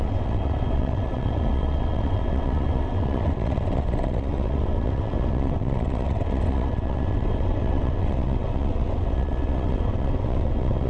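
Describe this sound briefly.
Tour helicopter in steady flight: a constant loud low drone from the rotor and engine, with a few steady high whining tones above it that hold without change.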